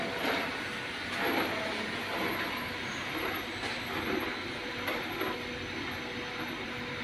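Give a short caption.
CNC lathe boring its chuck jaws with a boring bar under coolant, the machine running with a steady hum.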